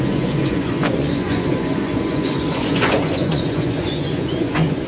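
Shop ambience: a steady low hum with a few faint bird chirps about three to four seconds in, and a few soft knocks.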